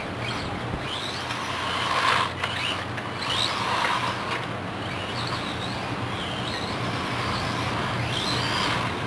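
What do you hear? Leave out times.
Team Losi Micro Desert Truck, a small electric RC truck on a 7.4-volt lithium battery, driving on concrete: the motor whine and tyre scrub swell several times as it passes near and fades as it moves off. A steady low hum runs underneath.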